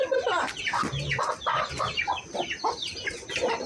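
Domestic chickens clucking in a run of short, quick calls, after a long held call trails off about half a second in. The sound cuts off suddenly just before the end.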